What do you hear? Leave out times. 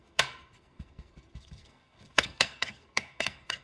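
Crumbly shortbread dough being pressed and patted flat into a stainless steel square ring mould with a spatula and the back of a spoon: runs of quick, sharp taps with quieter pauses between.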